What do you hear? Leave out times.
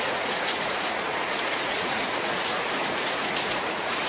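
Steady rain falling, with a few louder drop taps here and there.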